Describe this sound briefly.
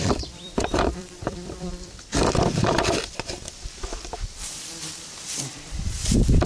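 Insects buzzing close to a trail camera's microphone.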